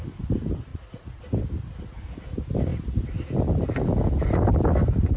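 Wind rumbling on the microphone, with irregular handling noise as the lower bowl of a billet aluminium oil catch can is unscrewed by hand. It grows busier and louder in the second half.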